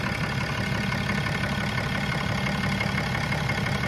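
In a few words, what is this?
diesel engine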